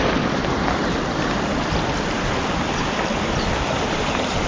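Steady rush of creek water spilling over a low weir into a pool.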